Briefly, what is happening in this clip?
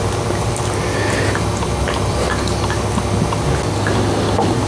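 Mother Cairn Terrier licking her newborn puppy clean: scattered wet tongue clicks and smacks, a few sharper ones standing out, over a steady low hum.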